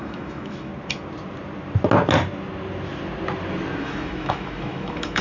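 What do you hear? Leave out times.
Handling noise from a phone being moved about: a few sharp clicks and knocks.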